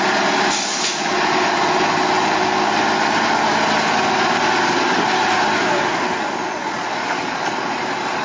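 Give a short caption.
Diesel engine of an Autocar WXLL garbage truck revved up to drive the hydraulics of its Labrie Automizer side-loader while the arm holds a cart over the hopper.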